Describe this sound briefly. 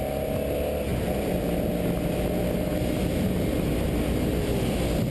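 BMW F800GS parallel-twin engine running under way, with wind and road rumble on the helmet-mounted microphone.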